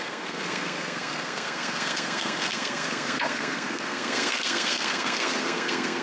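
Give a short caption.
Rustling in dry leaf litter on a forest floor.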